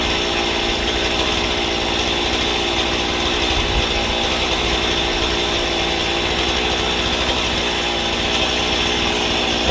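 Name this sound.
chainsaw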